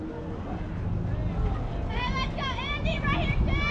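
High-pitched young voices calling out in short, wavering phrases from about halfway through, over a low rumble of wind on the microphone. A single sharp knock comes right at the start.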